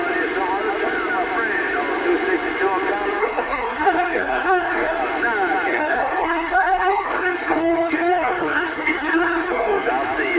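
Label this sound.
CB radio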